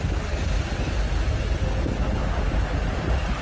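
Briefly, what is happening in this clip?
City street background noise: a steady low rumble of traffic.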